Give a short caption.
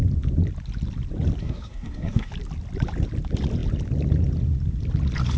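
Water sloshing and lapping around wader-clad legs and a carp retention sling in shallow lake water as the fish is released: an uneven low rumble with small splashy clicks.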